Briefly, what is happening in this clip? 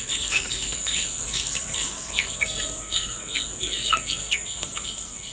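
Birds chirping in many short, rapid calls, over a steady high-pitched insect whine.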